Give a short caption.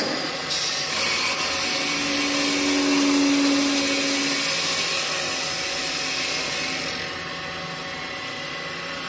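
Automatic wood-turning lathe running, its cutters shaving solid wood table-leg blanks: a loud steady hiss of cutting over a machine hum.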